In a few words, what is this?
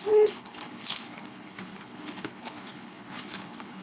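wrapper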